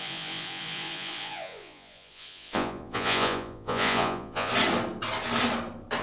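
A small right-angle grinder with an abrasive disc grinding a weld on sheet steel, its motor whining steadily, then spinning down about one and a half seconds in. From about two and a half seconds in, a wooden-handled file is pushed back and forth over the ground weld in about seven strokes.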